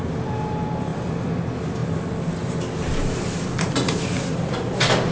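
Steady low background hum, with a few sharp clicks about four seconds in as an elevator car button is pressed, and a brief hiss-like burst a second later.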